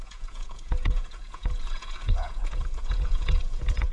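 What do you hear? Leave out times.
Mountain bike descending a rough dirt forest trail, heard from a helmet-mounted camera: wind rumbling on the microphone over a constant rattle and knocking of the bike over bumps and roots.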